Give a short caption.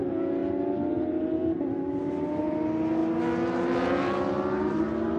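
Racing motorcycle engines at high revs, their pitch rising and falling with the throttle and gear changes as the bikes go past, in several cut-together shots.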